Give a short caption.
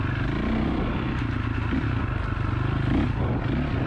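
Enduro dirt bike engine running as the bike is ridden slowly along a rough wooded trail, the revs rising and falling unevenly with the throttle. Occasional clattering from the bike jolting over the ground.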